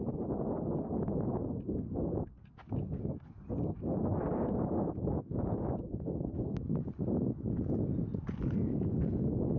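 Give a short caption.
Wind buffeting the phone's microphone in gusts, with walking footsteps over rock and grass, played back at double speed.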